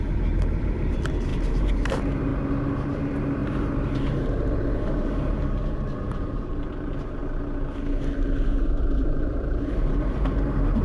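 Mercedes-Benz Citaro city bus's diesel engine running steadily, with a couple of sharp clicks.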